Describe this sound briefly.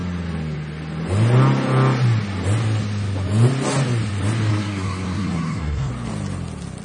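Engine of an off-road 4x4 revving as it climbs through scrub.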